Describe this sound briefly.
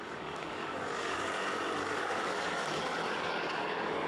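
Road traffic: a steady rush of passing cars.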